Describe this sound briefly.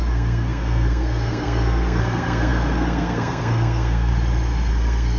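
Class 222 Meridian diesel multiple unit running slowly past.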